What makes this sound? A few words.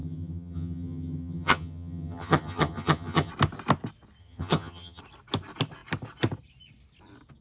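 hinge pin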